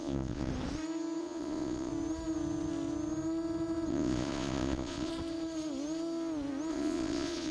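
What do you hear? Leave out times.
Brushless motors and propellers of an Armattan Tilt FPV quadcopter whining loudly, heard from on board.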